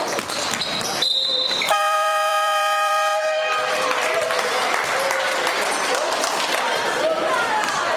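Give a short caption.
Basketball game in a hall: a loud crowd shouting, with a basketball bouncing on the court.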